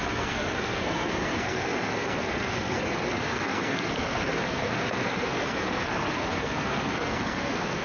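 Shallow stream rushing over stones, a steady sound of flowing water.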